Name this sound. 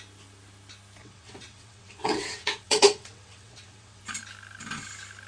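handling noise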